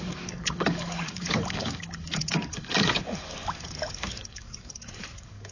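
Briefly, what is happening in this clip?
Knocks and clatter from handling in a small fishing boat.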